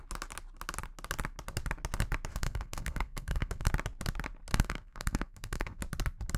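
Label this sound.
plastic file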